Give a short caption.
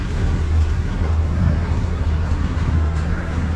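Busy kitchen noise: an even sizzling hiss from martabaks frying on a flat griddle over a steady low hum, with a few faint clinks.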